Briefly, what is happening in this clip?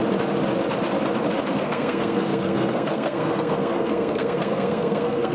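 Vibration test table shaking a telescopic mast on its bolted aluminium fixture: a loud, steady machine buzz with several held tones over a hiss.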